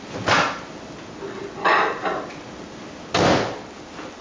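Three separate knocks of kitchen items being handled, the second with a brief ringing clatter and the last, about three and a half seconds in, the loudest.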